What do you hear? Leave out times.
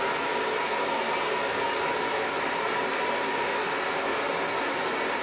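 Hand-held hair dryer running steadily close by, blow-drying wet hair.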